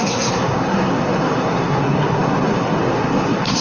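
A small bird chirping outdoors: a quick run of high chirps just after the start and another short burst just before the end, over faint background noise.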